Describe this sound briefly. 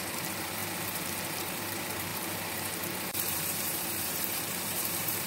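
Egg-coated eggplants for tortang talong sizzling as they fry in oil in a pan.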